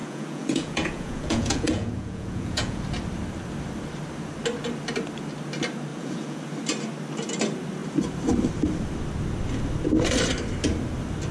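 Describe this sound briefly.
Pliers gripping and pulling thin nichrome wire taut across a metal ice-maker cutting grid: irregular metallic clicks and ticks over scraping and rubbing, the wire being tensioned by hand.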